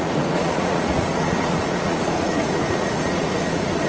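Steady rushing outdoor background noise with a faint high tone, holding an even level with no distinct events.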